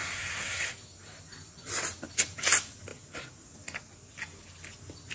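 Ramen noodles slurped into the mouth for about a second, followed by chewing with sharp mouth clicks and smacks, loudest about two seconds in, then lighter clicks.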